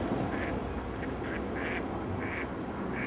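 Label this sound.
duck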